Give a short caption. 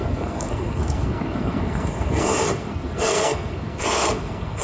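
A metal spoon handled in a ceramic bowl of curry and rice.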